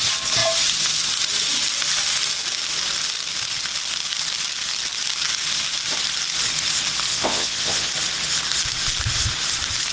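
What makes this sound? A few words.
stir-frying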